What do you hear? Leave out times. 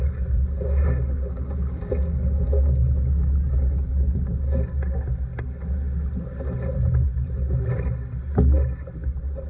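Water rushing and spray splashing along the hull of a traditional Marshallese outrigger sailing canoe (proa) moving fast through chop, with wind buffeting the microphone.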